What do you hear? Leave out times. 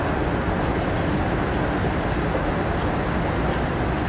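Steady low rumble and wash of noise aboard a moving cruise ship, with a faint steady hum underneath.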